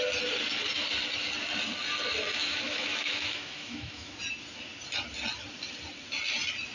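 Stick-welding (shielded metal arc) electrode arc on steel plate, crackling and hissing steadily for about four seconds, then breaking into short separate crackles and pops.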